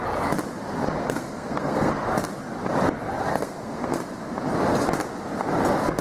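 Aerial firework shells bursting overhead in quick succession: a continuous run of bangs and crackles, two or three a second.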